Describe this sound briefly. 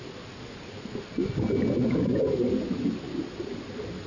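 Scuba regulator exhaust bubbles gurgling, heard dull and muffled through an underwater camera housing.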